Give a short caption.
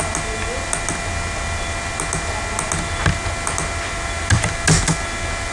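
Computer mouse clicking, several clicks in quick pairs.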